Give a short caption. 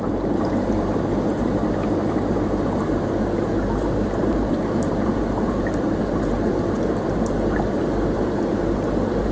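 Steady running and bubbling water of a reef aquarium's pump and filtration, over a low hum.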